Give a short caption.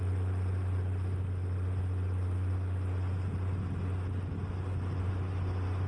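International Harvester 956 XL tractor's six-cylinder diesel engine running steadily as the tractor pulls a plough through the field, a constant low engine note.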